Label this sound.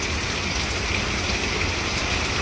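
rain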